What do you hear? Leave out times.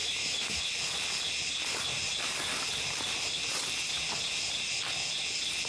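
Insects buzzing in the forest.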